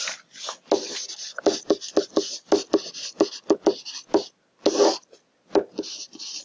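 Handwriting with a pen tip: a rapid series of light taps and short scratchy strokes as an equation is written out.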